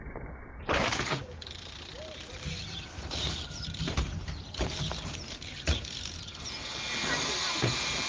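A BMX bike's freewheel hub clicking as it coasts over paving stones, with sharp knocks of the wheels coming down about half a second in, around five and a half seconds in and near the end.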